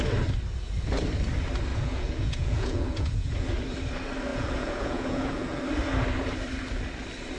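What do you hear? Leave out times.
Wind rushing over the camera microphone and knobby tyres rolling fast over dirt trail on a Trek Slash full-suspension mountain bike descent, with scattered knocks and rattles from the bike; the rush dips briefly a few times.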